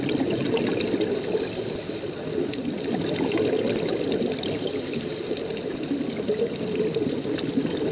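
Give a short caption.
Continuous bubbling and rushing water heard underwater, with no pauses.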